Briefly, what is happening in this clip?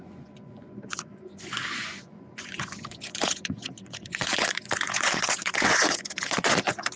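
Trading card pack wrappers and plastic packaging crinkling and tearing as packs are opened and handled.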